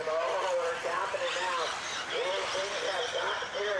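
A race commentator's voice calling the race, with electric RC off-road buggies running on the dirt track in the background.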